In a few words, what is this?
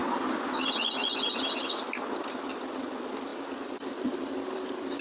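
bird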